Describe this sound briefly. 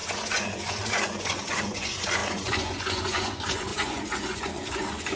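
Cow being milked by hand.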